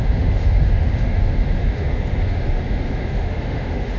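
Steady low rumble of vehicle and road noise, easing slightly partway through.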